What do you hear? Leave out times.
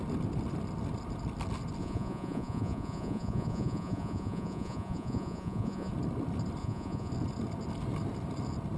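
Wind buffeting the microphone of a bicycle-mounted GoPro Hero 2 while riding, a steady low rumble that swells and eases with speed, with road and traffic noise underneath.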